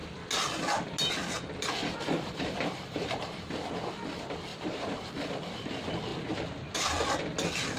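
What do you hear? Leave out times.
Steel ladle scraping and clinking against a metal kadhai as malai is stirred while it cooks down into ghee.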